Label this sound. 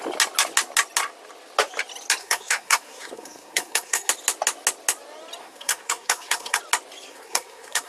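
hammer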